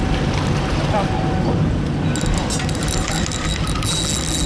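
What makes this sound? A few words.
engine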